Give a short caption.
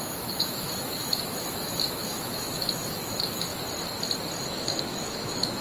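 Steady chorus of tropical forest insects, a pulsing high buzz, over an even rushing noise.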